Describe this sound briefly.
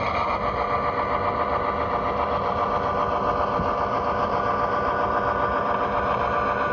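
HO scale model GP7's Soundtraxx Tsunami 2 sound decoder playing a diesel locomotive engine running, heard through the model's small speaker.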